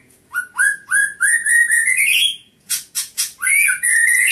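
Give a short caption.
White-rumped shama singing loudly in varied phrases.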